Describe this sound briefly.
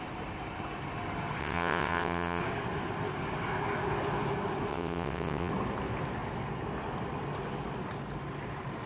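Jet engines of an Airbus A330-300 airliner running as it rolls along the runway.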